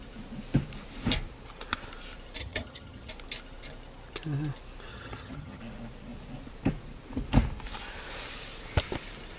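Irregular sharp clicks and knocks from a steel tape measure and a manual gear lever being handled as the lever is moved through its travel. The loudest knock comes near the end.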